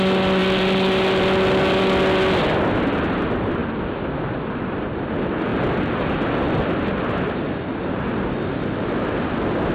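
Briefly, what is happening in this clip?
Airflow rushing over the onboard camera of a Bixler 2 RC foam plane in flight.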